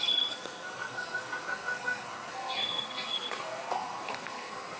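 Forest sounds from a film soundtrack played over speakers: birds calling with short high whistled notes and chirps, one held tone, and a sharp click about three and a half seconds in.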